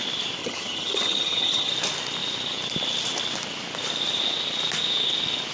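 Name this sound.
insects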